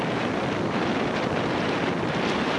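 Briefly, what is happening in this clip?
Steady rush of wind over a car-mounted 360 camera's microphone mixed with tyre noise on wet road as the car drives in the rain, with a handful of sharp single ticks scattered through it, raindrops striking the camera.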